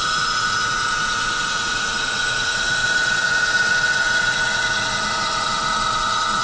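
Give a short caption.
Electric motor of a Wilo pump running with a loud, steady high-pitched whine, an abnormal noise from the motor.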